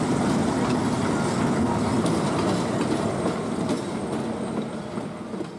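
Diesel-hauled passenger train passing over a level crossing, its wheels clattering over the rails with scattered sharp clicks. The train gradually grows quieter.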